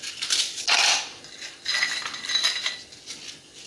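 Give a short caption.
Crisp tea biscuits snapped by hand and dropped into a plastic chopper bowl: a string of sharp cracks and clatters with pauses between.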